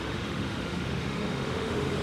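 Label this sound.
traffic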